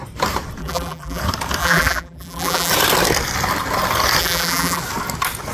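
A small electric slot car running along its plastic track, the motor whirring and the car rattling over the track joints, with a few sharp clicks. The sound grows louder about halfway through.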